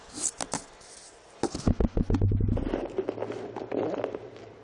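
Knocks and bumps from a phone and dishes being handled on a kitchen counter, then a rapid rattle that speeds up and stops about three seconds in, followed by a low steady hum.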